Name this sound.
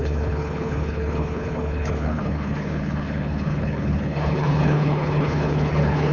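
tractor backhoe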